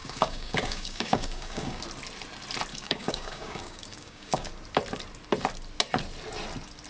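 Wooden spoon stirring a thick, chunky chicken, bacon and leek sauce in a stainless steel saucepan: wet squelching with irregular clicks and knocks of the spoon against the pan.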